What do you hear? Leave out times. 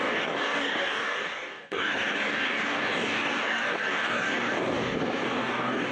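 Jet engines of a Boeing 777-300ER running at taxi power: a steady whine with thin high tones.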